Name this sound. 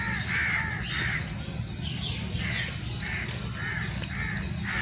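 crow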